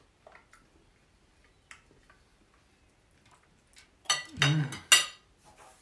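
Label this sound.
cutlery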